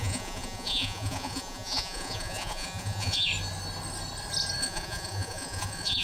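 Small metal bells on the pagoda spires tinkling in the breeze, short high notes about once a second with a faint lingering ring.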